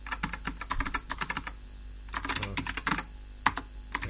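Computer keyboard typing: two quick runs of keystrokes with a short pause between, then one sharp single keystroke near the end.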